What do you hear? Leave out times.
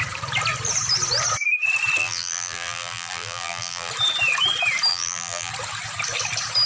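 Brown-chested jungle flycatcher (SRDC) singing quick, varied whistled chirps over a steady trickling stream.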